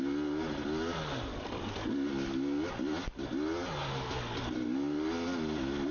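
Husqvarna TE250i two-stroke enduro engine revving up and down in a series of quick throttle bursts, its pitch rising and dropping about four times.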